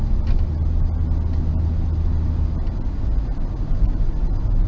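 Steady low rumble of a car's engine and tyres on the road, heard from inside the moving car by a dash cam.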